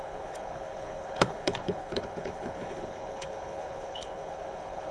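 Steady fan-like hum and hiss from radio bench equipment, with a faint steady tone, broken by a quick run of sharp clicks and knocks about one and a half to two and a half seconds in, the first click the loudest.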